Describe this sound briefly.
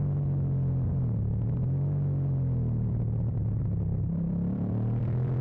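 Motorcycle engine accelerating, its pitch climbing and dropping back several times over a low rumble.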